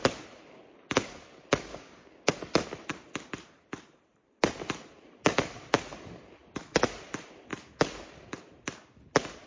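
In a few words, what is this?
fireworks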